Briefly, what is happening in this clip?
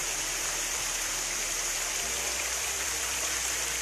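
Water showering steadily off the rim of a canopy roof in a curtain of streams and drops, splashing below.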